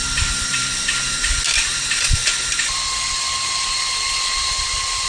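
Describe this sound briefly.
GOOJODOQ handheld high-speed turbo fan running with a steady high whine over a rush of air, a bit loud.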